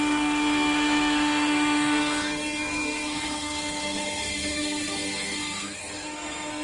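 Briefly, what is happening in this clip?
Oscillating multi-tool running with a steady buzz, pressed against the mould of wet castable refractory so its vibration brings air bubbles out of the mix.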